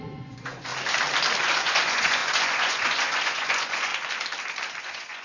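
Audience applauding, starting about a second in as the band's last chord dies away, then fading out near the end.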